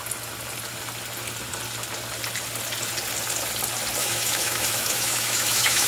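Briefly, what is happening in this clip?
Flour-dredged pork chops sizzling in hot oil in a cast-iron skillet, with scattered crackles. The sizzle grows steadily louder as more chops are laid into the pan.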